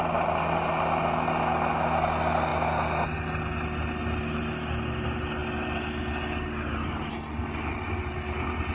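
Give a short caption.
Shop vac motor running steadily on a homemade upholstery extractor.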